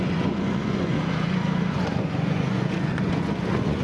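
Small motorcycle engine running at a steady, even speed while being ridden.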